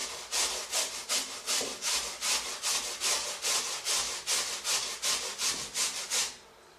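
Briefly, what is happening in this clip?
Potatoes grated by hand on a flat metal grater over a steel bowl.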